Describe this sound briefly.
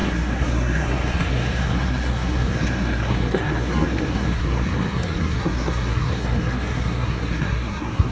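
Heavy diesel construction machinery running.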